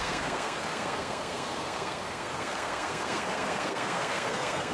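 Sea water washing and rushing around a yacht under sail: a steady hiss of waves that swells a little near the end.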